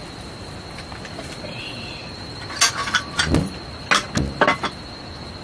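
A handful of sharp knocks and clatters of metal cooking pots and utensils being handled at a wood fire, starting about two and a half seconds in, over a faint steady high-pitched tone.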